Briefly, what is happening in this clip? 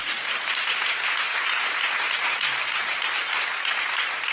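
Audience applauding.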